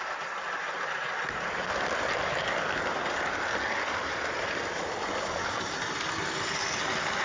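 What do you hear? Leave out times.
Model train running along the layout track, heard from the camera wagon riding at its front.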